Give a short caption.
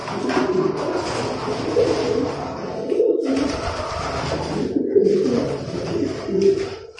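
Domestic pigeons cooing over and over, several birds overlapping in low rolling coos.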